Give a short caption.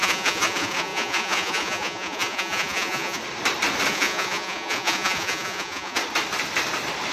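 EMU electric local train passing close at speed over steel girder track, its wheels clattering in a rapid rhythm over the rail joints.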